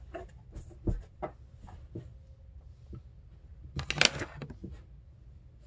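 Small clicks and taps from handling plastic tube-feeding supplies, with one louder half-second rustle about three and a half seconds in.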